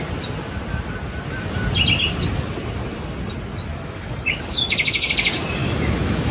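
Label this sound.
sea waves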